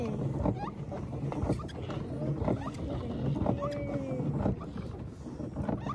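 Pedal-powered paddle boat being pedaled hard: steady low churning from the paddle drive, with short knocks about twice a second. A person makes drawn-out groans of effort, one near the start and a longer one about three and a half seconds in.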